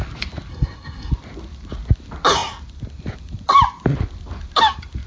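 A toddler makes three short vocal noises about a second apart, between soft low knocks.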